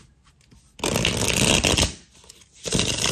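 Tarot deck being shuffled by hand, two bursts of rapid card flicking about a second long each, the first about half a second in and the second near the end.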